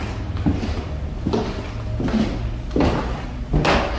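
Footsteps on bare old wooden floorboards in an empty room: about five steps at a slow walking pace, the last the loudest.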